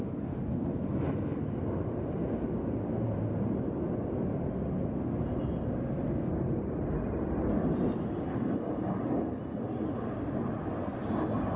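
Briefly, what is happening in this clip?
Mikoyan MiG-29 fighter's twin turbofan jet engines making a display pass.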